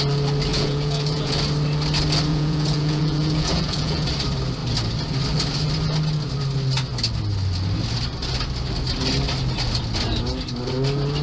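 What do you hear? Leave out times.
A Nissan Micra 1.0-litre rally car's engine heard from inside the cabin at stage pace. It pulls hard with its pitch climbing slowly for most of the stretch.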